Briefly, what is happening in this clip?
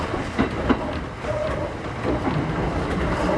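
Kintetsu 1000 series electric train running between stations: steady rolling noise with repeated clacks of the wheels over rail joints.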